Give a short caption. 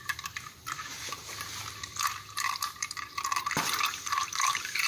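Thin stream of water-contaminated engine oil from a Mercruiser 140 trickling and dripping into a drain pan full of oil.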